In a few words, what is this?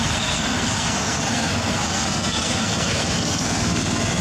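vehicle engine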